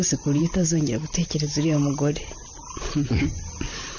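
A low-pitched man's voice in a run of short, evenly spaced syllables, about four a second, for the first two seconds or so, then quieter with one brief vocal sound a little past three seconds.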